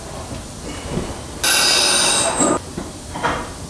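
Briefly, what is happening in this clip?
Auto-shop noises.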